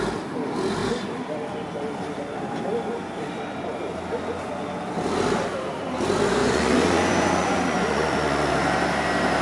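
Caterpillar 980G wheel loader's diesel engine running, revving up about six seconds in and holding high revs for about four seconds with a faint high whine, then dropping back near the end.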